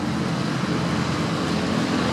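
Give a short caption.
Traffic noise.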